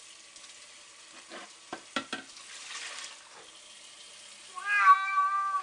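A cat meowing once, a long call of about a second near the end, as it is held wet under a running kitchen faucet. The tap water runs throughout, with a few sharp knocks about two seconds in.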